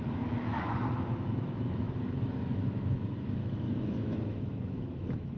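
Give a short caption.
Car engine and tyre noise from inside the cabin as a manual car pulls away and drives on, a steady low rumble.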